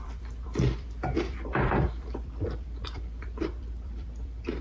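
Two people biting into and chewing pizza slices: irregular short bites and chewing sounds, the loudest about two seconds in.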